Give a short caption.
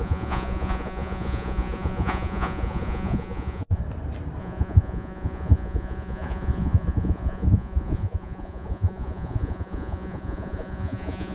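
Melbourne trams running on street track: an A-class tram passes through the intersection with a steady rumble and scattered clicks of wheels on rails and points. After a sudden cut, an E-class tram runs in towards the platform.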